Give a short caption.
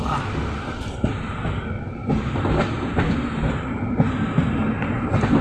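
Passenger train running, heard from inside a coach with the window open.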